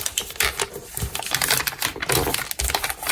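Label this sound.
wrapping paper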